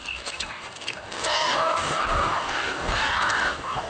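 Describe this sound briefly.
Bald eagles squabbling over salmon carcasses: wing flaps.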